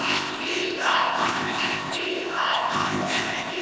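A basketball being dribbled on a hardwood court, over the steady noise of an arena crowd.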